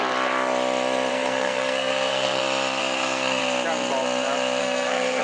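Small drag-racing motorcycle engine running at steady high revs, its pitch holding level throughout.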